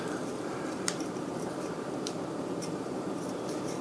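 A few faint soft ticks of a kitchen knife cutting through broccoli stems on a cutting board, over a low steady room hiss.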